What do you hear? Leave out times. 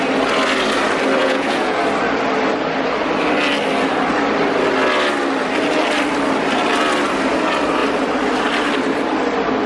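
NASCAR Cup race cars' V8 engines running at full race speed: a loud, steady drone whose pitch slides down again and again as cars go by.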